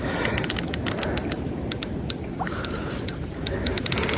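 Fishing reel clicking while a hooked carp is played: irregular ticks that quicken into a fast run of clicks about four seconds in, over steady low background noise.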